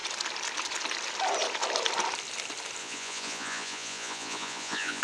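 Butter chicken gravy simmering in a pan on the stove: a faint, steady sizzle with many small crackles and pops.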